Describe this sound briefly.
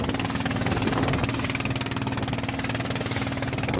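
Small fishing boat's engine running steadily at an even pitch.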